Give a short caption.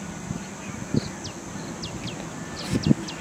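Rural outdoor ambience.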